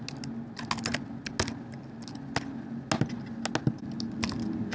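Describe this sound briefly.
Computer keyboard typing: irregular, scattered key clicks.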